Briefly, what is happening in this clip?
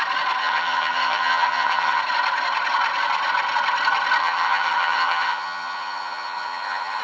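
Bachmann Class 47 model locomotive's factory-fitted DCC sound decoder playing Class 47 diesel engine sound through its small onboard speaker, thin with almost no bass, along with the rattle of the model running on the track.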